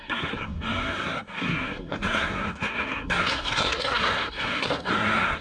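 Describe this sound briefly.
A runner breathing hard and fast, panting in and out over and over while scrambling uphill over boulders. Shoes scrape and knock on the rocks between breaths.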